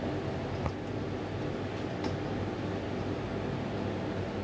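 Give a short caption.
Steady mechanical hum and rushing air of a kitchen ventilation fan, with a few faint clicks and taps from the seasoning work.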